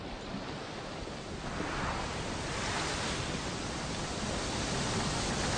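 A steady rushing noise like sea surf that swells about two seconds in and grows louder still near the end.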